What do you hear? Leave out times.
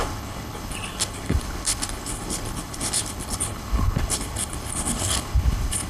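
Pencil and paper blending stump rubbing on a Zentangle paper tile during shading, in stretches of soft scratchy strokes, with a few soft bumps and a couple of sharp clicks from handling the tile and tools.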